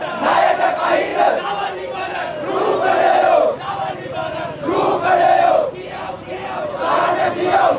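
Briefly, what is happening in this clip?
A crowd of male student protesters shouting slogans together, many voices loud and continuous.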